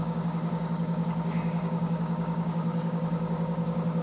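Steady mains hum and buzz from a powered-up late-1950s Admiral 329 tube record player with its turntable motor spinning, pulsing quickly and evenly.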